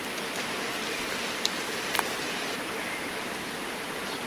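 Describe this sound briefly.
Forest ambience: a steady even hiss.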